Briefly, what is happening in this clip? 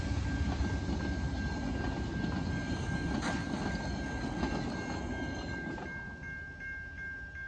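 VIA Rail passenger train passing over a road level crossing.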